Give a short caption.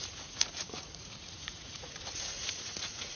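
Sizzling and crackling from a chicken roasting on a spit over hot charcoal embers, as basting sauce is brushed on, with a scatter of sharp pops over a steady hiss.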